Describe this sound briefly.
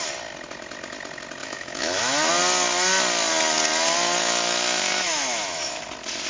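Chainsaw engine running hard and revving up and down over and over as it cuts.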